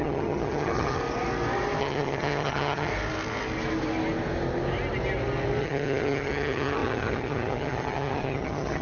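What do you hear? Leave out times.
A pack of late model stock cars' V8 engines running hard around a short oval, loud and continuous.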